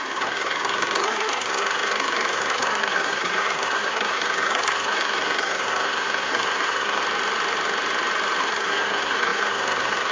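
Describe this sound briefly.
8mm film projector running, a steady mechanical whir with a steady high-pitched whine.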